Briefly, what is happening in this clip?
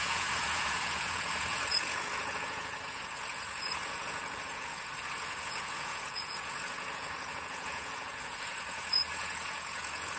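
Piper Super Cub's engine and propeller running steadily in flight, mixed with wind rushing past the outside-mounted camera.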